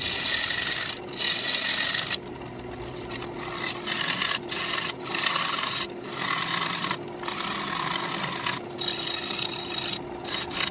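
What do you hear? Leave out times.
Gouge cutting the inside of a spinning walnut bowl on a wood lathe: a rough scraping hiss of wood being cut, broken by frequent brief gaps.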